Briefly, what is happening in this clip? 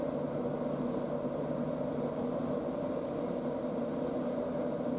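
Class 91 electric locomotive running with a steady, loud humming drone of several held tones that do not rise or fall.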